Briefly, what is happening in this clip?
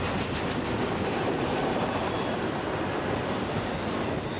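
A CN freight train passing.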